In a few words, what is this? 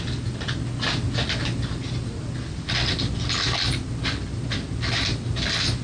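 handling dolls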